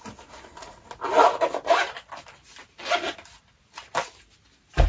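Unboxing packaging being handled: a few short bursts of rustling and scraping, then a single thump near the end.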